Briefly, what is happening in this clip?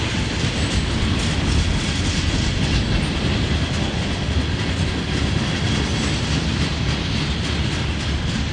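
Freight cars rolling past on the rails.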